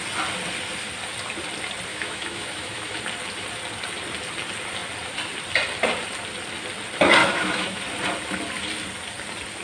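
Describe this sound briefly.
Cabbage pakoras deep-frying in hot oil with a steady sizzle that gradually quietens, while a wire-mesh skimmer scrapes and clatters against the pan several times as the fritters are turned and lifted out.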